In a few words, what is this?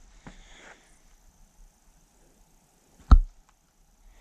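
footsteps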